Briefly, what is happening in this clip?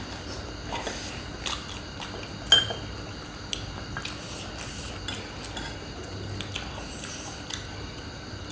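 Chopsticks, spoons and serving tongs clinking and tapping against plates, bowls and a metal serving tray during a meal, in irregular light clicks with a few sharper clinks. A faint steady hum runs underneath.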